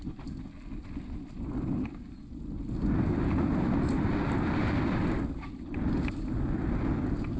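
Wind buffeting the microphone of a camera on a downhill mountain bike racing down a dirt forest trail, over the rumble and rattle of the bike on the rough ground. The rush swells loudest a few seconds in, then eases near the end.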